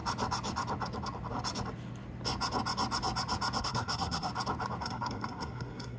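A coin scraping the coating off a scratch-off lottery ticket in quick back-and-forth strokes, several a second. The strokes come in two runs with a short pause about one and a half seconds in.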